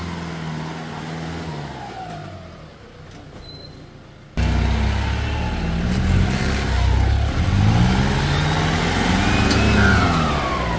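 Troller 4x4's engine revving up and down under load on a steep, rutted dirt climb, the revs repeatedly rising and falling. The sound jumps abruptly louder about four seconds in, and a falling whistle-like tone sweeps down near the end.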